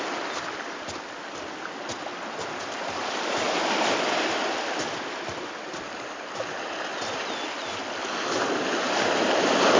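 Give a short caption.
Ocean surf breaking on lava rocks and a black-sand beach.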